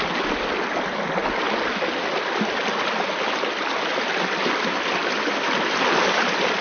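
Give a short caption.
Fast, shallow river riffle running high over stones and snags.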